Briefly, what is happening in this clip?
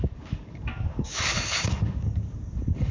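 Compressed air hissing in short bursts as it is bumped into a water-filled fire extinguisher to pressurise it.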